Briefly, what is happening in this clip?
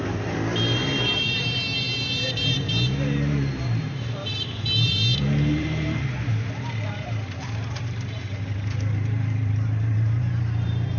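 Street traffic: vehicle engines running.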